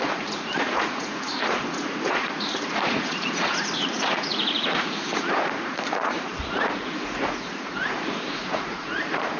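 Footsteps walking on dry dirt ground, a steady pace of about one and a half steps a second.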